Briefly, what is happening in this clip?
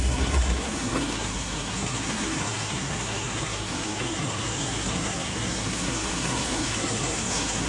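Land Rover Defender Puma's diesel engine running steadily at low revs while it crawls up a steep dirt hill, heard from inside the vehicle.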